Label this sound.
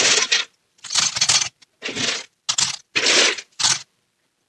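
popcorn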